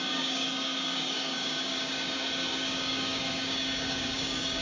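Rice-flour chekkalu deep-frying in a large kadai of hot oil, a loud, steady sizzle and bubbling, over a steady droning hum. More low rumble comes in about two seconds in.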